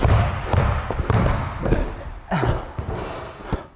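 A basketball bouncing on a hardwood gym floor in a series of dribbles, about two a second, with a short high squeak about two seconds in. The sound fades out at the end.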